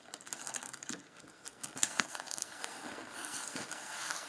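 Hands rubbing and pressing a glued paper strip into a book's hinge: paper rustling and crinkling with small taps, and one sharp click about two seconds in.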